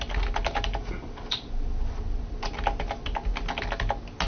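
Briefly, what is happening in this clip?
Typing on a computer keyboard: several quick runs of key clicks with short pauses between them.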